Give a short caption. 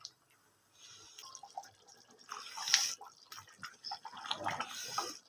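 Metal ladle stirring thick chicken curry gravy in a steel pot: wet sloshing and squelching in uneven strokes.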